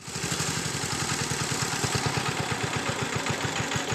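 An engine running steadily with an even low beat of about seven pulses a second, starting abruptly about a third of half a second in.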